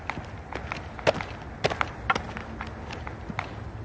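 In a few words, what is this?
footsteps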